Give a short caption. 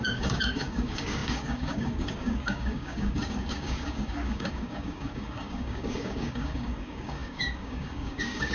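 Abrasive on a KME guided knife sharpener drawn in repeated strokes along the edge of a CPM 20CV steel blade: quiet rubbing with light clicks and an occasional short squeak.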